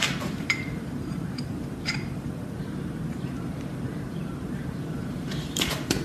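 Light metallic clicks and taps of a piece of flat bar being set and shifted against a flywheel's teeth. A few scattered taps come first, then a louder cluster about six seconds in, over a steady low background hum.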